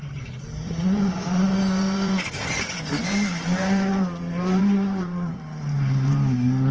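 Skoda Fabia R5 rally car's turbocharged four-cylinder engine driven hard on a gravel stage, its revs rising and dropping several times as it passes close by and pulls away.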